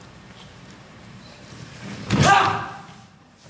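A loud thump on the stage floor with a short vocal shout at the same moment, about three-quarters of the way in, as a performer throws the dice in a stage crap game.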